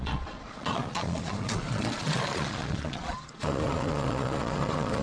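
Scattered knocks and splashes at first. Then, about three and a half seconds in, the boat's 212cc single-cylinder inboard engine starts running steadily under power, with the rush of spray from its surface-drive propeller.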